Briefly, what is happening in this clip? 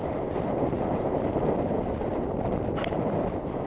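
Wind buffeting a helmet-mounted camera's microphone as the horse gallops across turf, with its hoofbeats thudding underneath in a steady rhythm.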